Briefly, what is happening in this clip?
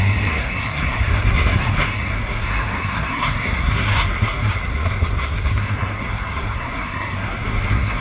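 Airflow rushing over a camera microphone on a paraglider in flight: a steady low wind rumble.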